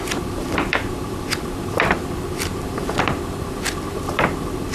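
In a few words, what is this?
book pages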